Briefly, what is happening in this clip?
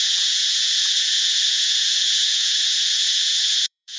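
Continuous insect chorus: an even, high-pitched drone that keeps one level without pause.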